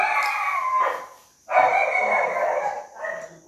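A dog barking in drawn-out calls: two long ones about a second each, then shorter ones near the end.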